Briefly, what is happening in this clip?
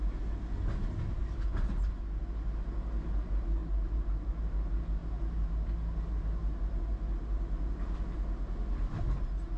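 Steady low rumble of a car rolling slowly through the carriages of a Eurotunnel car shuttle train.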